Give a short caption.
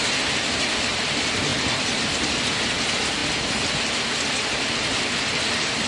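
Hailstorm: a loud, steady, dense patter of countless small hailstones striking the street, roofs and parked car.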